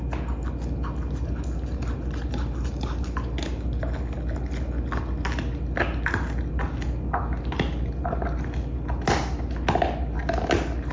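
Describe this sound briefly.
Belgian Malinois gnawing and crunching a beef rib bone: irregular cracks and crunches.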